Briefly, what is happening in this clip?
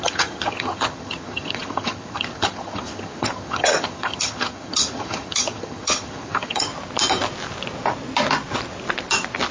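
Close-up chewing of a mouthful of chive pancake (buchujeon).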